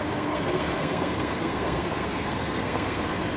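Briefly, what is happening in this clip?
A 27-station D-tooling double-sided rotary tablet press running with its dust extraction unit, giving a steady, even mechanical noise.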